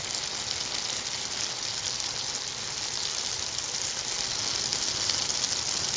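Papaya puree sizzling in hot ghee in a frying pan: a steady crackling hiss as the wet puree meets the hot fat.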